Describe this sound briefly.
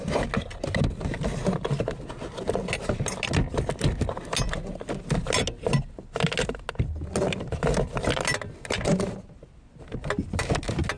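Hands working on a car's plastic cabin blower motor housing under the dashboard: irregular plastic clicks, knocks and rattling.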